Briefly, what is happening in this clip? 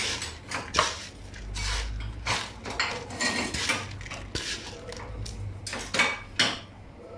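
Crushed dry instant noodles rustling and crackling in a plastic bowl as a hand presses and turns a battered potato finger through them, in a run of irregular scrapes.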